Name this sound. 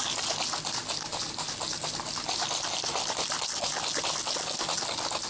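plastic bottle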